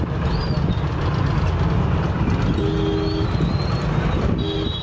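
Diesel train rumbling steadily, with two short two-note horn honks, one about three seconds in and one near the end.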